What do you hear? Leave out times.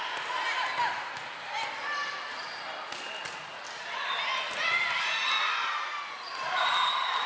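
A volleyball rally on an indoor gym court: sharp slaps of the ball being hit, short squeaks of shoes on the court, and players calling out.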